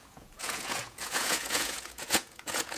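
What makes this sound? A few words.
plastic bag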